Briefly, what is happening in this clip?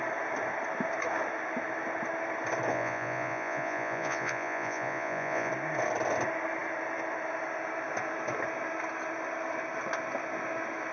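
Steady mechanical hum inside a small aircraft's cabin.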